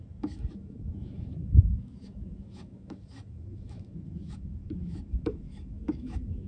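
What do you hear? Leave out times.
A putty knife scraping and tapping on plywood as homemade sawdust-and-wood-glue filler is worked into screw divots: irregular light scrapes and clicks.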